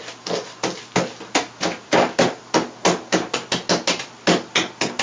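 Bare hands patting and pressing wet, soapy wool roving on a rubber mesh mat, a quick run of soft wet pats about four or five a second, louder from about two seconds in. This is the early wet-felting stage, working soapy water into the fibres so they begin to adhere.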